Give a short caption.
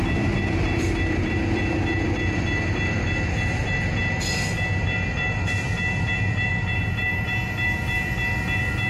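GO Transit bilevel passenger coaches rolling past at speed, their wheels clattering on the rails.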